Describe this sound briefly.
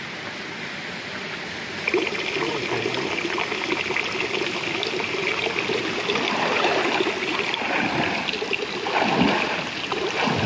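Water splashing as a man swims across a river.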